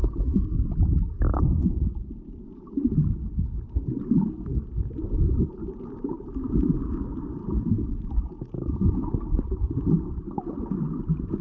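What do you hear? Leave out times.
Muffled underwater rumbling and water movement picked up by a GoPro inside its waterproof housing, swelling and fading unevenly, with a faint steady hum above it.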